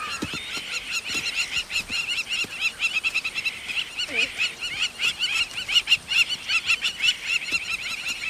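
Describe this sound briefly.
A plover's shrill alarm calls, repeated rapidly and without a break, warning of a hunting cheetah.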